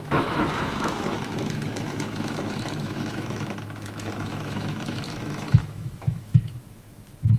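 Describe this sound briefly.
O gauge model tank locomotive running as it shunts coal wagons.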